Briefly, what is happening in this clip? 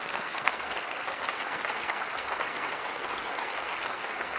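Large audience applauding.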